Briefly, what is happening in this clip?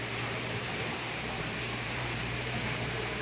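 Steady low hum under a constant hiss of running water: live-fish tank pumps and aerators circulating seawater through the holding tanks.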